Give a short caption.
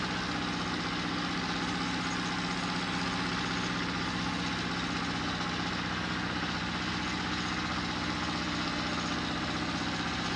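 Pasquali 425 30-horsepower compact tractor's engine running steadily while pulling a mounted plough through garden soil.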